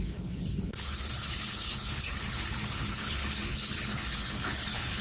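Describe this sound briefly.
Tap running into a bathroom sink.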